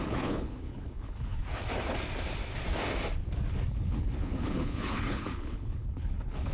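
Wind buffeting the microphone of a snowboarder riding down a groomed slope, with the snowboard's edge scraping over the snow in swells of hiss as it turns, three times.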